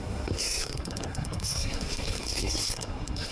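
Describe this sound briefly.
Spinning reel's drag clicking in rapid, irregular runs as a hooked bass pulls out line.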